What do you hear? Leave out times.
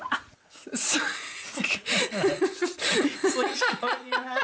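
Laughter.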